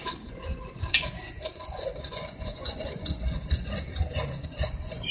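Dry-roasted whole spices (chillies, cumin and coriander seeds) being crushed coarsely on a board: a faint run of small irregular crunching ticks with low knocks.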